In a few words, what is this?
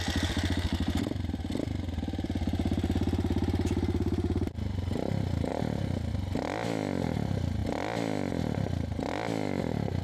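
motorcycle engine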